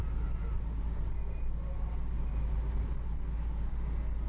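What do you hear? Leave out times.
Steady, loud low rumble of a moving microbus, engine and road noise heard from inside the cabin.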